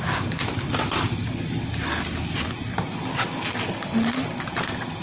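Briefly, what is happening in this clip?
Plastic cling film crinkling and crackling in irregular snaps as hands press and smooth it over a dish.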